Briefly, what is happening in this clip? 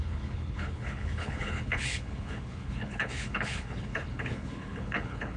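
Scattered light clicks and scuffs from a kitten's claws and paws on a tile floor as it bats and tugs at a hanging cloth strap, over a steady low rumble.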